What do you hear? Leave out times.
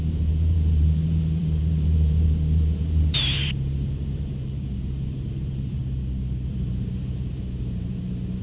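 Cessna 152's four-cylinder Lycoming engine and propeller droning steadily inside the cockpit on final approach.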